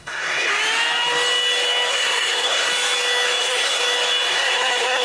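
Revlon One Step hair dryer brush switched on under half a second in: its motor whine climbs in pitch for about a second, then holds a steady high whine over the rush of blown air.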